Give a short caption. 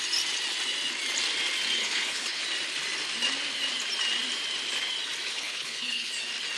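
Battery-powered toy train engine running along plastic track while pulling a long string of cars: a steady small-motor whir with wheel rattle, slowly getting quieter.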